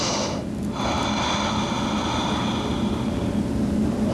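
A woman breathing slowly and audibly: a short breath at the start, a long breath of about three seconds, and another beginning near the end.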